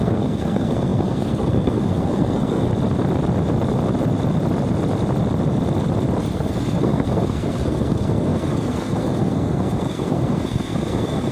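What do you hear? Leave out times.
Yamaha XTZ 250 Lander's single-cylinder four-stroke engine running as the motorcycle is ridden along.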